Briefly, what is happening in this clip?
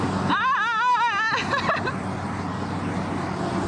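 Rice combine harvester's engine running with a steady hum.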